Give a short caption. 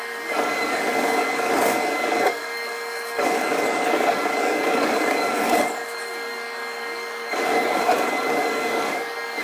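Hydraulic whine of a rail-road excavator carrying a sleeper-laying beam, heard from inside its cab.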